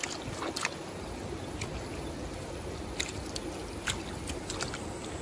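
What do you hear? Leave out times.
Creek water running with a steady rush, with a few light clicks and taps scattered through.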